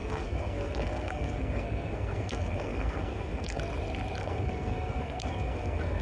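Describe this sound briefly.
Close-miked eating by hand: chewing with soft wet mouth and finger sounds as spicy fried rice vermicelli is picked from the plate and eaten, with four sharp clicks spread through. Underneath are a steady low hum and a faint steady high tone.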